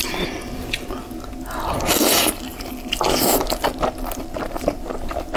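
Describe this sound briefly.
Close-miked chewing and wet mouth sounds of someone eating braised intestine rolls: many quick smacks and clicks.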